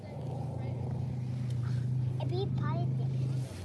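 A motor vehicle's engine running with a steady low hum. It starts about half a second in and stops shortly before the end.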